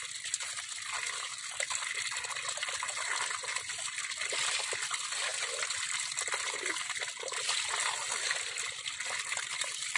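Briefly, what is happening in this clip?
Water gushing steadily through a narrow cut in a mud dam and pouring into a woven bamboo basket packed with small fish.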